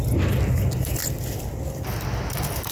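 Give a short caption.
Sugar snap pea vines being picked and pulled by hand: scattered crisp snaps of stems and pods.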